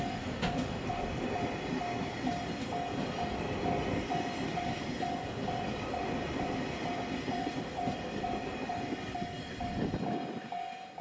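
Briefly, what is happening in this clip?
Koki container flat wagons of a freight train rolling past, with wheel clatter and a few sharp clicks over the rail joints.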